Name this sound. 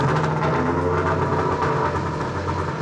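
snowmobile engine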